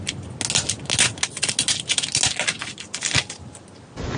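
A sealed paperboard trading-card pack being torn open and pulled apart by hand: about three seconds of short, crackling paper tears and rustles.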